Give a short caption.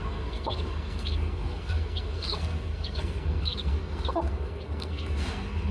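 Hen clucking and chicks peeping while they peck feed from a clay bowl. Short high peeps are scattered throughout, with sharp pecking taps on the bowl, a few of them louder.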